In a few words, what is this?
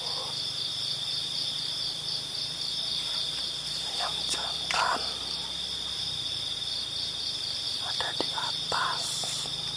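junglefowl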